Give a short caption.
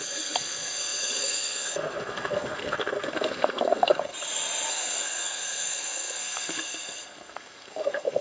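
Scuba diver breathing through a regulator underwater: a hissing inhalation with a faint whistle alternates with a burst of bubbling exhalation, in a slow rhythm of about five breaths.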